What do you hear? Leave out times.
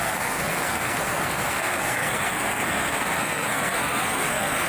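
Fast river water rushing and churning through a weir's sluice gate, a steady noise that grows gradually louder.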